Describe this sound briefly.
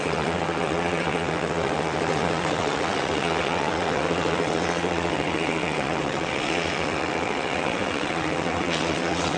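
An engine droning steadily with a constant low hum, its pitch unchanging throughout.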